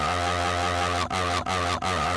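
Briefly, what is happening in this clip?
Very loud, heavily distorted droning sound made of many layered pitches, with a strong low buzz.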